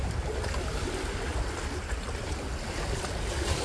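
Wind buffeting the microphone as a steady, uneven low rumble, with small sea waves washing against shoreline rocks.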